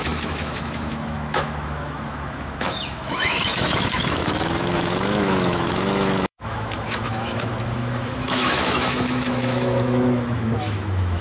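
Lawn mower pull-start sounds: a few sharp cord pulls, then the engine catching and running loudly. After a short dropout the sounds start over again.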